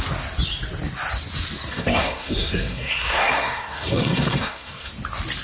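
English bulldog puppies playing close to the microphone, making short, irregular snorting and grunting noises; the loudest comes about four seconds in.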